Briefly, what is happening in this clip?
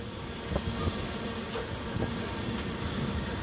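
Railway tank cars of a freight train rolling past in a steady rumble, wheels clicking over the rail joints.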